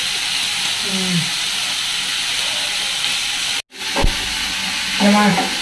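Onion-and-tomato masala frying in oil in a pan, a steady sizzle. The sound breaks off for a moment a little before four seconds in, then picks up again with a sharp tap.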